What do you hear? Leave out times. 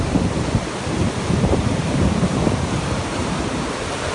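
Ocean surf breaking and foam washing up the sand in a steady wash, with wind buffeting the phone's microphone.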